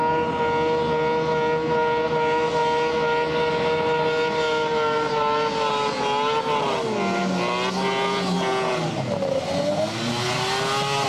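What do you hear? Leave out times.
Polaris snowmobile's two-stroke engine running at a steady high pitch as the sled skims across open water.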